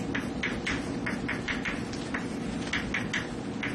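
Chalk on a blackboard while structures are drawn: a quick, irregular run of about a dozen short taps and scrapes, with a brief pause about two seconds in.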